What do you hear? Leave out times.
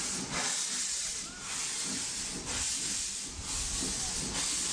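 Steam locomotive working along the line, heard close from its cab: a steady loud hiss of steam with a regular beat of exhaust chuffs running through it.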